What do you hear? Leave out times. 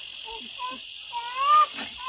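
Steady high drone of insects, with a few short pitched calls over it.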